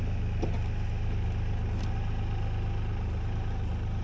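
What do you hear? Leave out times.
Tractor engine running steadily.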